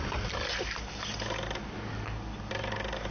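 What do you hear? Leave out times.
Plastic toys being picked up and handled: light rustling with a few sharp clicks and knocks.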